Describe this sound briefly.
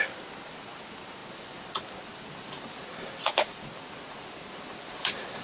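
Light clicks and taps of small card pieces and foam pads being handled and pressed onto a glass craft mat, about six scattered ones with near silence between.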